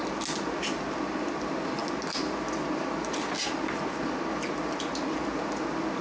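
Blue crab being picked apart and eaten by hand: a handful of sharp shell cracks and snaps, the sharpest about two and a half seconds in, with wet mouth sounds from eating, over a steady background hum.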